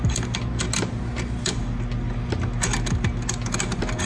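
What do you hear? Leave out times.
Irregular light metallic clicks and clinks of a hand wrench working a hose fitting on a catch can as it is tightened, over a steady low hum.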